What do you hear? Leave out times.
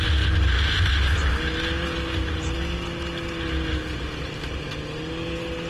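Yamaha snowmobile engine running under way.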